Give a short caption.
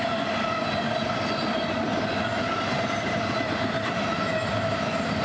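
Freight cars rolling past on the near track, their wheels clattering steadily over the rail joints, with a steady high-pitched whine held over the whole passage.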